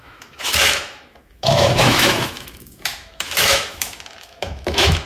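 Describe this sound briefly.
Dry puppy kibble being scooped from a plastic storage bin and poured into a blender jar.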